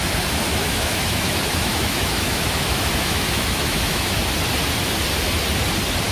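Iguazu Falls, a great volume of water plunging over a broad horseshoe of cliffs, heard as a steady, even rush with a deep low rumble underneath.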